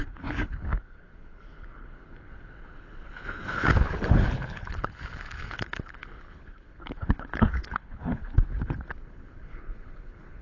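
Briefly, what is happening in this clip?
Sea water splashing and sloshing around a camera riding at the surface on a surfboard.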